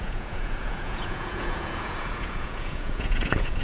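Wind and handling rumble on a moving action camera's microphone, with a few sharp knocks near the end.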